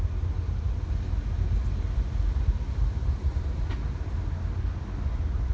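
Steady low rumble of a tour bus driving in highway traffic, its engine and road noise heard from inside the front of the bus. There is one faint click about two-thirds of the way through.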